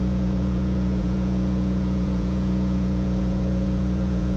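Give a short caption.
Bench-mounted electric chain grinder's motor running with a steady drone, with a few faint high ticks in between.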